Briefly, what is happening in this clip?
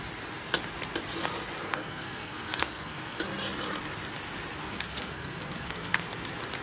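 An egg frying in hot oil in a pan: a steady sizzle with frequent sharp pops and crackles of spattering oil.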